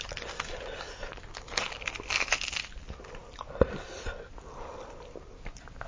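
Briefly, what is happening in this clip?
Eating sounds: a person chewing with many small wet clicks and smacks. Fingers mix rice and curry on a steel plate.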